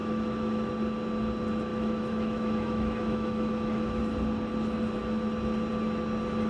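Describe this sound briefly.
Cabin noise of a Bombardier CRJ-200 taxiing onto the runway: the rear-mounted General Electric CF34 turbofans at low taxi power give a steady whine with several held tones over a rushing hum, the tones shifting slightly in pitch.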